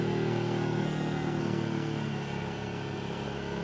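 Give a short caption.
Yamaha 5 hp petrol outboard running at speed with a steady engine note, driving a small dinghy at about 6 knots.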